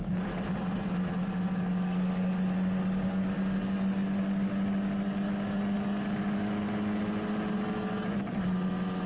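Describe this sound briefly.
Rally car engine heard from inside the cabin, running hard at speed with its pitch climbing slowly through each gear and dropping sharply at three upshifts, over a steady rush of tyre and road noise.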